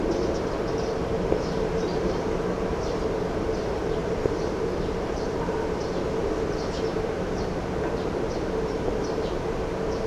Njegoševa ulica, Maribor, Slovenia - telephone pole box
resonance inside a cable box mounted on the side of a telephone pole, captured with contact microphones